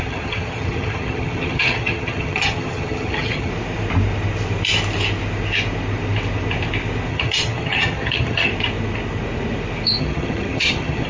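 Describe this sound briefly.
Irregular sharp clicks and taps of metal and plastic parts of a boom-stand microscope's focus mount being handled and fitted together by hand.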